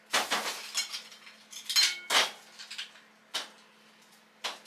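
Dishes and utensils clinking and scraping: about six short, sharp clinks spread over a few seconds, a couple of them ringing briefly.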